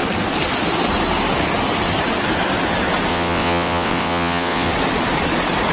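Small cascade in a mountain stream, the water rushing and splashing steadily over mossy boulders.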